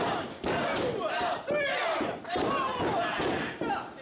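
Spectators shouting and yelling, many voices overlapping loudly, with a few thuds from wrestlers striking and stomping on the ring canvas.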